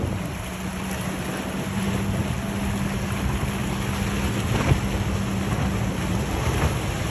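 A cabin motorboat's engine running at speed as a steady low drone, over the rush of its wake and wind buffeting the microphone; the drone fades near the end. A single sharp thump about four and a half seconds in.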